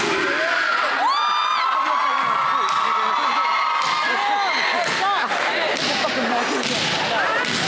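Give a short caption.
A troupe doing a Polynesian group war dance: many sharp hand-slaps and stomps in unison, with shouted calls, over a cheering, shouting crowd.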